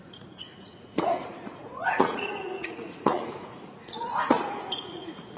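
Tennis rally on a hard court: a serve and four more racket strikes on the ball, about one a second, with a player's grunt on every other shot and short squeaks of shoes on the court.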